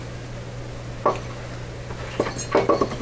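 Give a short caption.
Small hand tools and parts being shifted about on a wooden workbench.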